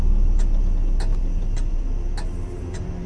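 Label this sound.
clock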